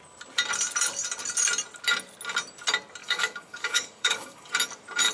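Steel logging tongs and their chain clinking and rattling against the log skidder's steel frame as they are unhooked, a run of irregular metallic clatters starting about half a second in.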